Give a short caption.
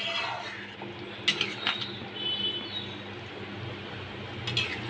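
Metal spoon stirring a thick curry in a wide metal pan, clinking and scraping against the pan at irregular intervals.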